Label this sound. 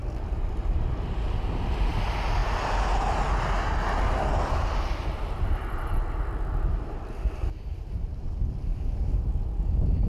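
wind noise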